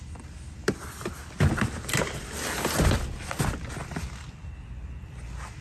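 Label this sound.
car seat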